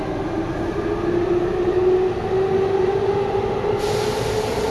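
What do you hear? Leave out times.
Tobu 9050 series electric train accelerating: its motor whine climbs steadily in pitch through several tones while the rumble of the wheels on the rails grows louder.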